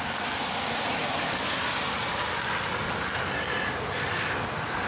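Steady outdoor background noise: an even hum and hiss of traffic and wind, with no sudden events.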